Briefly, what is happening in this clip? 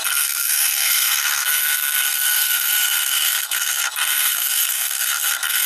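Bowl gouge cutting the inside of a hard cherry plum bowl spinning on a wood lathe.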